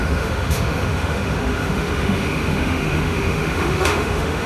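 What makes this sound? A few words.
cooking pot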